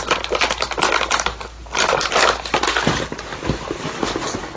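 Crinkly plastic packaging being handled, rustling and crackling in short clusters over the first couple of seconds, then fainter and sparser.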